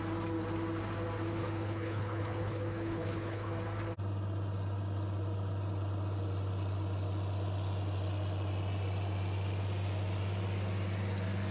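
International 1256 tractor's diesel engine and the New Holland 790 forage harvester it pulls, running under load while chopping standing corn: a loud, steady drone. The sound shifts abruptly about four seconds in.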